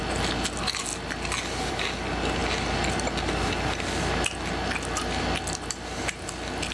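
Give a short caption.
Close-miked chewing of a crunchy taco with fried tripas: a continuous run of crackling crunches in the mouth.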